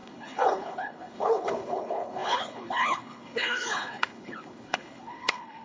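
A woman's high-pitched shrieks and crying-out in shock and excitement, in short bursts that swoop up and down, mixed with laughter. Two sharp clicks come in the second half.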